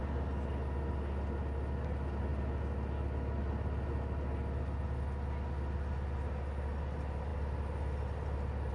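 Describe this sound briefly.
Inside the cabin of a 1992 Stewart & Stevenson Apollo T-40 transit bus cruising on the freeway: the steady, deep drone of its Detroit Diesel Series 50 EGR inline four-cylinder diesel under load, mixed with road and tyre noise.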